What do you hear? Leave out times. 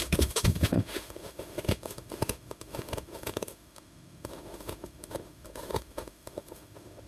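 A pen writing a word by hand.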